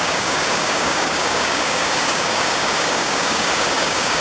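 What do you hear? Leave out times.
Small waterfall on a stream: water pouring over rocks into a pool, making a steady rushing sound.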